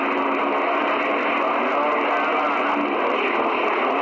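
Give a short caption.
Stryker SR-955HP radio receiver giving out loud, steady static through its speaker while its meter shows an incoming signal.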